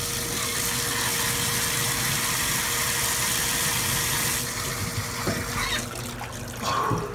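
Water from a bathtub faucet pouring onto wet paper towels held over a face: a steady rush of water that weakens about four and a half seconds in.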